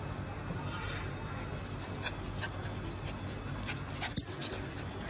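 Husky puppies play-fighting, with faint dog breathing and vocal sounds and a few sharp clicks, the loudest about four seconds in.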